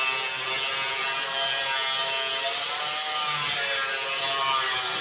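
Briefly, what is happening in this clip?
Angle grinder with a cut-off disc cutting into a steel drum.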